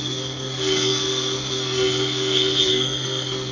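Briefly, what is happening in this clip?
Electric deburring spindle with an abrasive wheel running: a steady low hum under a high whine and hiss.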